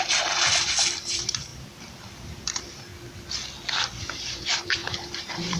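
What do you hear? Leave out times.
Irregular rustling and crunching from a cast net being gathered and handled and from footsteps in wet grass.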